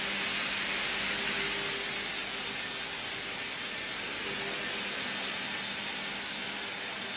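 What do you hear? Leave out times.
FİMAKSAN band sawmill headrig running and sawing a log on its carriage: a loud, steady machine drone with a hum and a hissing saw noise.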